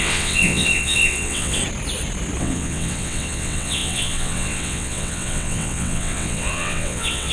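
Outdoor insect chorus: a steady high-pitched cricket-like trill with a fast pulsing chirp over it. Short bird calls break in near the start, about four seconds in and near the end.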